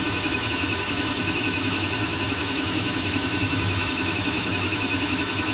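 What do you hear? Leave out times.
CNC lathe spindle running while a carbide boring bar bores a hole in D2 tool steel.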